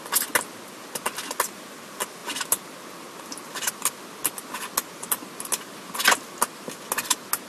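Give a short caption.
Knife blade tapping and clicking on a plastic cutting board as raw chicken livers are cut in half.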